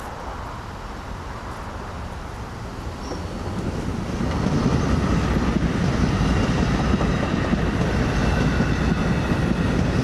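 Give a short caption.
NJ Transit commuter train of multilevel coaches passing close by.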